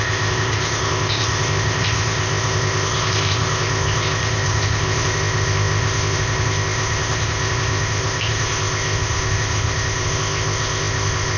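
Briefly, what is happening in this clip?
A steady low electric hum with several fainter steady higher tones, unchanging throughout, over faint scattered small splashes of water.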